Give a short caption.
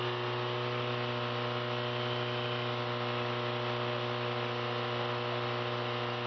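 Engine of a firewood processor running at a steady speed with a constant drone.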